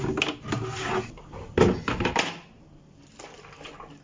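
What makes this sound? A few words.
water tap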